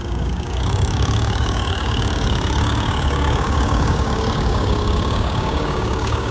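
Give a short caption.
Kubota M6040SU tractor's four-cylinder diesel engine running steadily under load in wet mud.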